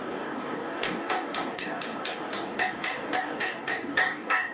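Hammer striking a steel drift held against a cast-iron D115 tractor engine block: a run of quick, even metallic taps, about four a second, each with a short ring. The taps start about half a second in and grow louder toward the end.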